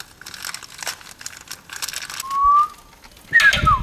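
Plastic packet of ARP washers crinkling as it is torn open. About two and a half seconds in comes a short rising whistled note. Near the end a louder whistled note slides down in pitch over heavy bumping and rubbing close to the microphone.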